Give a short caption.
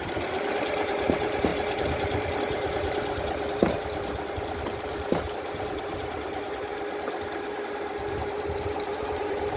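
Singer computerized sewing machine stitching.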